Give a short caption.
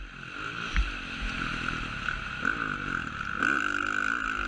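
Dirt bike engine heard from a helmet camera while riding a motocross track, revving up and falling back again and again as the throttle is worked through corners and jumps, with a few brief drops where the throttle is chopped. A few sharp thumps stand out.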